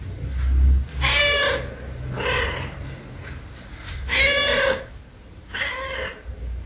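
Tuxedo cat meowing four times, in two pairs of calls, asking for food. A loud low rumble comes just before the first meow.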